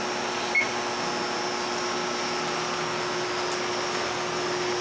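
Keypad on the control panel of a Cincinnati Milacron plastics blender giving short high beeps as its buttons are pressed: one at the start and another about half a second in. Under the beeps is a steady electrical hum.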